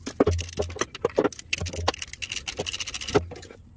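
Socket ratchet clicking rapidly as it backs out a fuel pump mounting bolt, with metal knocks from the tool; the clicking stops about three and a half seconds in.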